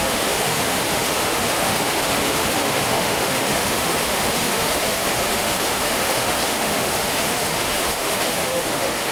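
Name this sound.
rain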